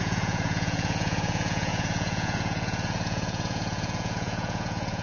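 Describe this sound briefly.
Two-wheel power tiller's single-cylinder diesel engine running steadily under load as its rotavator churns through flooded paddy mud.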